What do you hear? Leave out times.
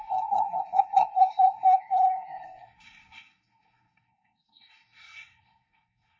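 Bangkok-type zebra dove (perkutut) singing.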